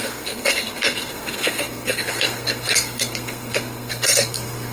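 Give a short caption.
Fingers unscrewing the plastic reflector cone from an SSC P7 dive torch head, giving irregular small clicks and scrapes.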